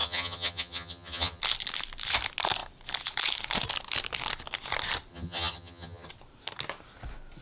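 A Yu-Gi-Oh foil booster pack wrapper being torn open by hand, crinkling and crackling, loudest in the middle and dying down about five seconds in.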